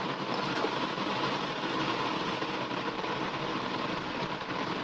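Steady roar of a restaurant kitchen's gas wok range, with the burner and its extraction running continuously under a covered wok that is stewing.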